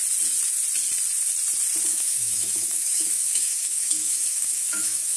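Chopped onion and garlic sizzling in hot oil in a steel wok, stirred and scraped with a spatula. There is a steady high hiss, and the spatula knocks against the wok a couple of times near the end.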